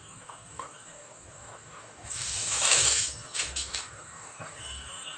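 A loud hiss about a second long, swelling and then dying away, about halfway through, followed by a few sharp clicks as the scooter engine is handled.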